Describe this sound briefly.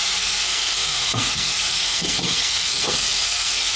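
Chopped bell peppers and carrots sizzling steadily in oil in an old pan, with a few utensil knocks.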